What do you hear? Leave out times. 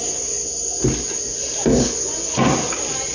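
Insects calling in one steady, unbroken high-pitched whine.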